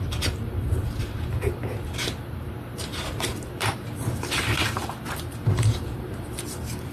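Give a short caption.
Handling noises on a workbench: a pencil scratching marks on a wooden blank around a paper template, with rustling of the paper and masking tape. Short scratches and clicks come at irregular intervals, with a few longer rustles.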